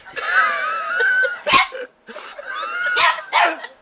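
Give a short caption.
Small dog yipping and whining in a string of short, high-pitched calls.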